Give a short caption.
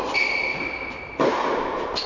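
Tennis rally on an indoor hard court.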